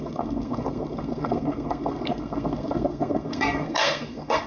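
Pot of potato chunks at a rolling boil, the water bubbling steadily. Three sharp knocks come near the end, the loudest about four seconds in.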